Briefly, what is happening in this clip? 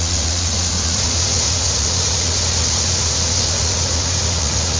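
Tractor-driven paddy thresher running steadily: a low engine hum under a constant hiss from the threshing drum.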